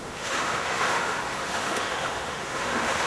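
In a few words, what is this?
ocean waves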